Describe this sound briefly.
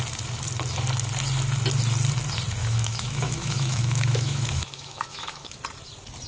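Chicken pakora pieces deep-frying in hot oil in a steel pot.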